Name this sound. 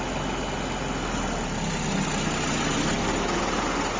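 truck engine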